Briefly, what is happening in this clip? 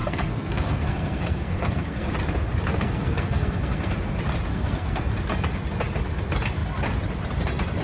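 Freight train cars rolling past close by, a steady low rumble with rapid clicking of the wheels over the rail joints.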